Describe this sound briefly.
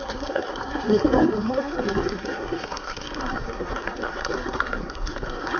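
Muffled gurgling and sloshing of water around a camera held underwater, with many small knocks and clicks throughout.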